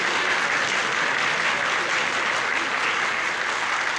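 A large assembly of deputies applauding: dense, steady clapping from many hands.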